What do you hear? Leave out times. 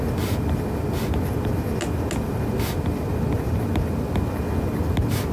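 Stylus writing on a tablet screen: a scatter of light taps and short scratchy strokes over faint steady room noise.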